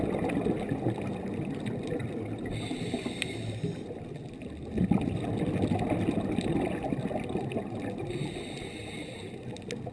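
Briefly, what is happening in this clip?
A scuba diver breathing through a regulator.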